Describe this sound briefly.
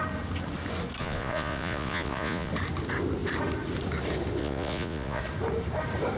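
Labrador retriever puppies making short, repeated little vocal sounds as they tussle and chew over a rubber ball.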